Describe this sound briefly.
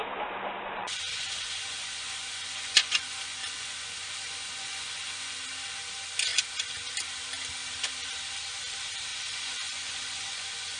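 Scattered light clicks and taps of steel tools and blade parts being handled on a workbench, over a faint steady hum.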